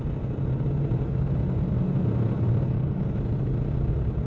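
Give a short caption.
Semi-truck driving steadily, a constant low engine drone with road noise.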